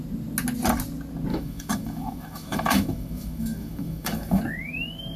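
Transport keys of a Nakamichi 480 cassette deck clicking as they are pressed, the loudest click about three seconds in. Near the end, playback starts and a tone slides up in pitch as the tape comes up to speed, then holds as one steady high tone.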